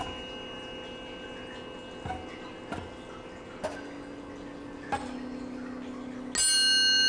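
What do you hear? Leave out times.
Tuning forks in a wooden stand struck with a mallet, ringing in steady, pure tones: several light taps.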